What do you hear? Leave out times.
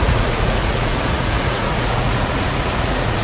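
Steady rushing of floodwater from an overflowing stream pouring across a yard and driveway, with a few short low rumbles of wind on the microphone.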